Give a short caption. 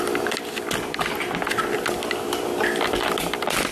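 Kitchen handling noises.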